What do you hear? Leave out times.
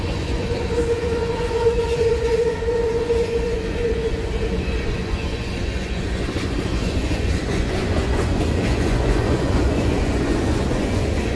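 Canadian Pacific freight train's hopper and tank cars rolling past close by: a continuous rumble of wheels on rail with clicking as the wheels cross rail joints.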